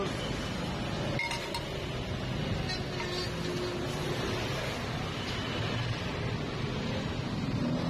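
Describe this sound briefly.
Metal cooking utensils clinking now and then on a steel crepe griddle, with two sharp clinks standing out, over a steady background of people talking.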